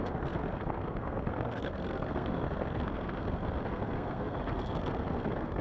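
Steady rush of wind over the camera microphone of a small aircraft in flight, an even roar with no breaks.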